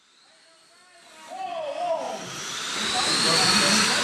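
After about a second of near silence, race sound fades in and grows louder: the high whine of 1/10-scale RC cars' 21.5-turn brushless electric motors, wavering up and down in pitch as they accelerate and lift, over a steady hiss of cars on the dirt track.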